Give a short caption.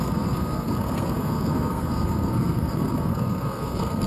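Steady rumble of wind buffeting and road vibration picked up by a handlebar-mounted GoPro Hero 2 on a bicycle riding along a paved street.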